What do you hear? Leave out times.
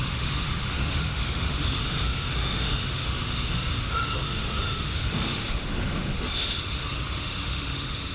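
Kawasaki Ninja ZX-10R inline-four through an Akrapovic exhaust, under heavy wind noise.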